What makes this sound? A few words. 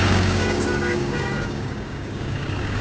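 traffic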